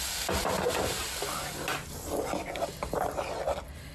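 Hot fried mixture sizzling in a steel pot of thick soup, the hiss dying away about halfway through. There are a few sharp knocks of utensils against the pot, then a wooden spoon stirring the thick mixture.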